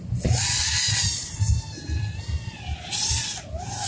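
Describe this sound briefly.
FPV quadcopter's brushless motors and propellers whining, the pitch swooping up and down with the throttle. There are several loud rushing surges of prop noise.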